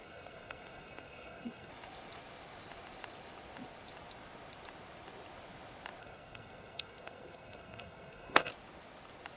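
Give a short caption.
Underwater sound picked up by a diver's camera: a steady hiss with scattered sharp clicks.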